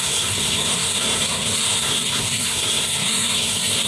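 Steady hiss from an idli steamer on the stove, with water boiling in the pot beneath the cloth-lined plate.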